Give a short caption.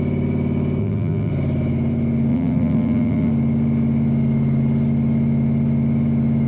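Supercharged 427 big-block V8 of a 1969 Corvette Stingray with a Weiand roots blower, idling steadily while warming up after a cold start. A thin high whine runs over the engine note and slowly falls in pitch.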